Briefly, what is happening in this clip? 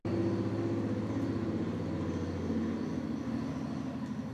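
A steady low mechanical hum with a rumbling undertone.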